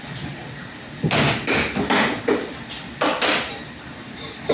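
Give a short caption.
Kitchen utensils and bowls being handled on a countertop.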